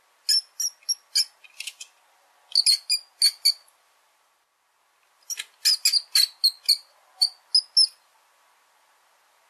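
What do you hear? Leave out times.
Small rodent squeaking.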